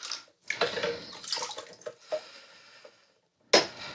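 Hand washing of small metal goblets in a plastic basin of water in a steel sink: irregular splashing and sloshing, with a few sharp clinks as the goblets are set down in a plastic dish rack, the clearest near the end.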